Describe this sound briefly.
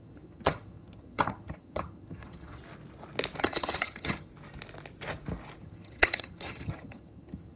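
Glossy glitter slime being squished and pressed between hands, making wet clicky crackles and pops.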